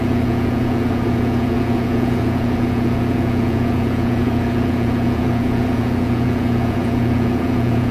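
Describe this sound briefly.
A steady low mechanical hum, unchanging throughout, with a constant pitched drone.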